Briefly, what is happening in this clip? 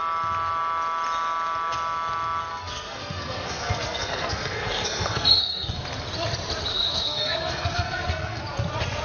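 Basketball game sounds: a ball bouncing on the hardwood court, sneakers squeaking several times and players' voices.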